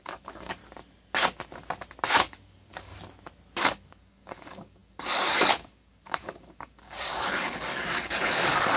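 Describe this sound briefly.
A Rambo First Blood replica knife blade slicing through a held sheet of printer paper.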